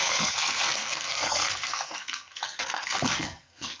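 Thin plastic shopping bag rustling and crinkling as it is handled and an item is pulled out of it. The crinkling is dense at first, then breaks into a few separate rustles that die away near the end.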